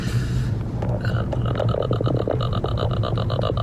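Steady low drone of a Ford Focus ST's engine and road noise heard inside the cabin while driving. Over it there is a short hiss at the start, then a faint fast-pulsing higher tone and a few soft knocks.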